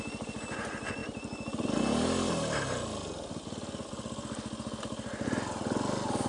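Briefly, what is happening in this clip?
Benelli TNT 125's single-cylinder 125cc four-stroke engine running under way.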